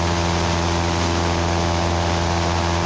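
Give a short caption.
Cessna 172's piston engine and propeller running in flight, a steady, unchanging drone heard from a camera mounted on the wing, with the rush of wind behind it.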